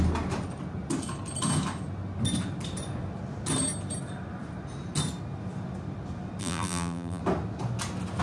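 Workbench handling noises: an irregular string of short clatters and scrapes as objects are picked up and set down, a few with a brief metallic ring.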